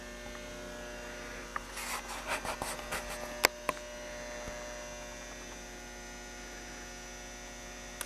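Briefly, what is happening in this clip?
A steady electrical hum.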